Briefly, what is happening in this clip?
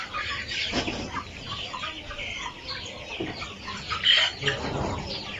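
A flock of tiger chickens clucking and chirping softly, with scattered short calls.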